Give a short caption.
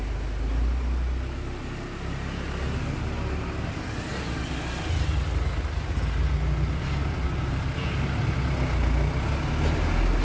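Truck engine running with a steady low rumble while creeping through slow street traffic.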